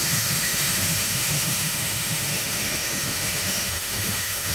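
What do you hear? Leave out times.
Table saw blade ripping lengthwise through a rough-sawn wooden plank.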